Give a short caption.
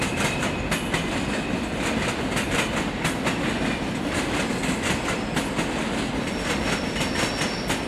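SBB passenger coaches rolling past, their wheels clattering steadily over rail joints and points under a continuous rumble.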